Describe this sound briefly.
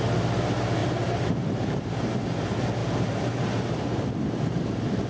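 Engine of a small river boat running steadily, a constant low drone, with wind buffeting the microphone and water rushing past the hull.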